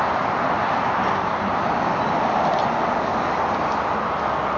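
Steady roar of highway traffic: a dense, even wash of tyre and engine noise with no single vehicle standing out.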